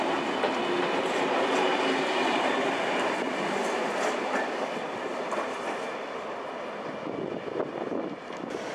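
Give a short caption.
Two SNCF Z2-family electric multiple units at a station platform. The first runs past and fades.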